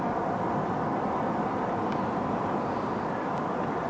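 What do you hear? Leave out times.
Continuous, even noise of heavy traffic on a multi-lane highway, with no single vehicle standing out.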